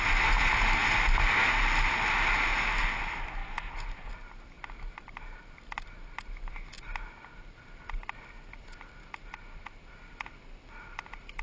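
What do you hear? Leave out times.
Helmet-camera sound of a downhill mountain bike at speed on a dirt track.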